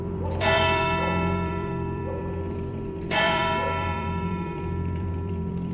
Aalst, België - Aalst bells
The Aalst church bells and terrible distant sound of the local market (but all the city is like that).